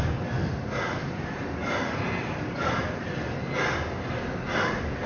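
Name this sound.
breathing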